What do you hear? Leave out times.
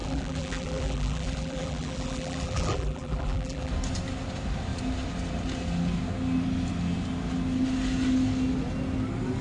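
Volvo 220 excavator's diesel engine running steadily under load with a whine from the hydraulics, heard from inside the cab while the boom and bucket dig and swing a load of wet mud.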